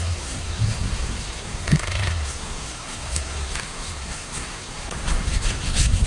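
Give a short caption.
A knife scraping the skin off a raw carrot in quick, repeated short strokes over a low rumble.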